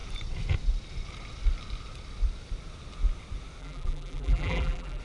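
Wind rumbling on the microphone, with a light click under a second in and a short rustle of handling about four and a half seconds in.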